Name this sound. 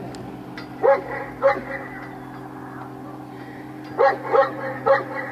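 jeep engine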